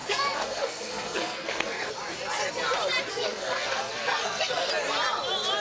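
Several people talking over one another close by: crowd chatter from spectators, with no single voice standing out.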